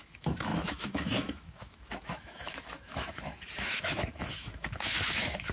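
A vinyl LP in its paper inner sleeve being slid out of a cardboard gatefold jacket: irregular rustling, scraping and small knocks of paper and cardboard, with a louder hiss of sliding paper near the end.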